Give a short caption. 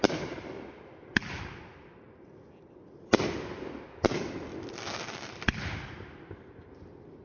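Raccoon Fireworks 'Seal Team' 500 g cake firing.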